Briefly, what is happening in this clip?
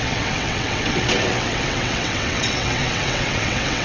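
Steady hum of powder-coating plant machinery running.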